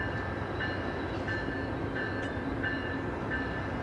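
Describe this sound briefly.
VIA Rail P42DC diesel locomotive approaching with a passenger train. The engine and wheel rumble grows steadily louder.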